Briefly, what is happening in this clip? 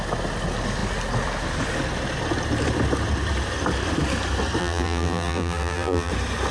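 A Volkswagen Sharan driving slowly through floodwater: a low engine hum under the rush and slosh of water, getting gradually louder.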